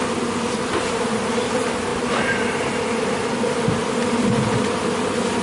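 A swarm of Carniolan honeybees buzzing steadily around the hive, with a few soft knocks from the wooden top cover being set in place about halfway through.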